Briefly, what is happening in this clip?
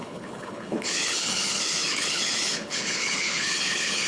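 Electric pepper mill grinding pepper.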